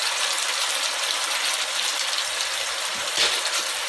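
Liver and onions sizzling in a frying pan with a little hot water just added for the sauce: a steady hiss, with a light click about three seconds in.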